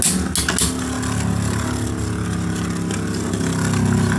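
Two metal-wheeled Beyblade spinning tops whirring in a plastic stadium. There are a few sharp clacks in the first second, then a steady humming whir, which grows a little louder near the end as the two tops rub against each other.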